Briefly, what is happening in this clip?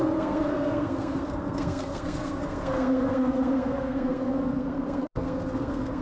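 Steady droning hum of vehicle traffic crossing the bridge overhead.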